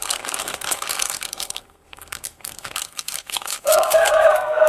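Plastic packet of seasoned flour crinkling as it is handled and tipped out over a plate. About three and a half seconds in, a loud, long pitched call takes over for about two seconds.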